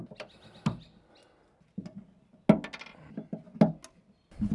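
Leftover carpet retaining clips being popped out of a Land Cruiser 80 Series tailgate: a run of sharp clicks and knocks. The loudest come about one, three and four seconds in.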